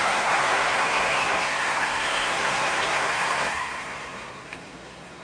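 Concert audience applauding, with a few whistles on top; the applause dies away about three and a half seconds in.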